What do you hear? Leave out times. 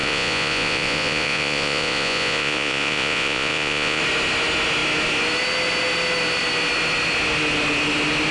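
SYMA X5HC-1 quadcopter's small electric motors and propellers buzzing in flight, heard close up through the drone's own camera microphone: a steady whine over a dense hiss, its pitch wavering slightly up and down as the motors change speed.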